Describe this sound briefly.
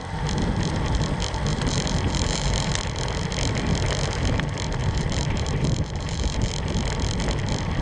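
Steady wind rush and road rumble from riding a road bike on asphalt, picked up by a bike-mounted camera's microphone; a deep, even rumble with a hiss on top.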